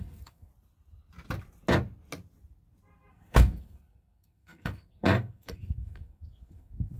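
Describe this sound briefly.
Pickup truck door being swung shut again and again: a series of loud thuds.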